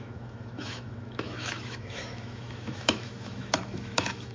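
A utensil scraping and clicking against a bowl while stirring macaroni and shredded cheese: a few separate sharp scrapes, the sharpest about three seconds in.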